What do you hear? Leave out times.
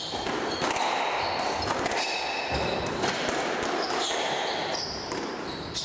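Squash rally: the ball cracking off rackets and smacking against the court walls in quick irregular strikes, with short high squeaks of court shoes on the wooden floor, echoing in the enclosed court.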